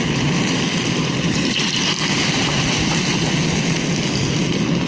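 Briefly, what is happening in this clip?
Batter-coated fish sizzling as it fries in hot oil, a steady crackling hiss.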